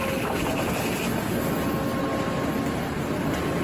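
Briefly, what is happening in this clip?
Circular sawmill headsaw running, with the log carriage rolling on its track.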